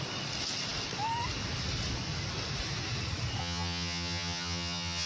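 Steady hiss-like outdoor background noise with a few faint ticks, and one brief faint rising squeak about a second in.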